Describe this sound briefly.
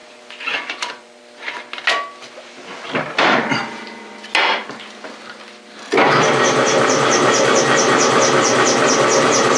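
A few clicks and knocks.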